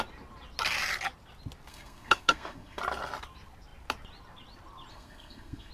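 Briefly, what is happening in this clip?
Steel bricklaying trowel tapping bricks down into wet mortar and scraping mortar.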